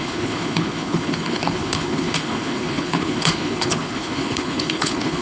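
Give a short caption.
Small screwdriver turning screws into a perforated metal robotics-kit plate: scattered light metallic clicks and scrapes.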